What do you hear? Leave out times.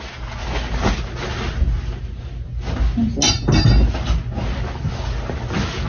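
Handling noises.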